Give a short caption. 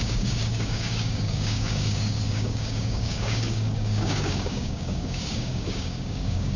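Inside the cabin of a Mercedes-Benz GLA 220d, its four-cylinder diesel engine drones steadily at low speed on a rough dirt track. Scattered knocks and clicks come from the tyres and suspension over the uneven ground.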